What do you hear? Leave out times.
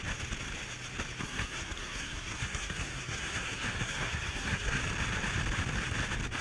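RIB boat under way on open water: its engine running under wind buffeting the microphone and water rushing along the hull.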